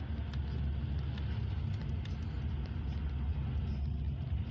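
Steady low rumble of a moving road vehicle, heard from inside the cab: engine and tyre noise while driving along at speed.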